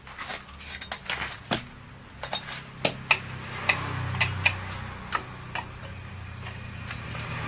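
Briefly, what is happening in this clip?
Small metallic clicks, taps and scrapes of a screwdriver working on a rear drum brake assembly, its shoes and wheel cylinder, irregular and scattered, over a steady low hum.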